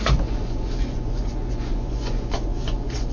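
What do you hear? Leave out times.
Baseball trading cards being flipped and slid off a hand-held stack one by one, soft card-on-card rubbing with occasional light taps, over a steady low hum.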